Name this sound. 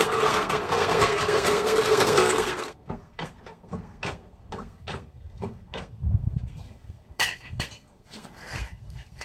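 car jack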